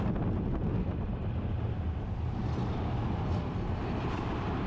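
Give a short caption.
Shredder roller coaster car running along its steel track: a loud, continuous rumble of the wheels on the rails, with rushing air buffeting the microphone.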